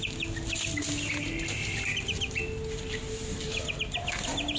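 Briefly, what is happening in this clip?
Month-old chicks peeping in fast trilling runs of short high calls, with a few knocks now and then.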